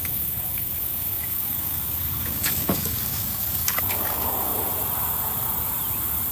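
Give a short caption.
Steady low wind rumble on the microphone.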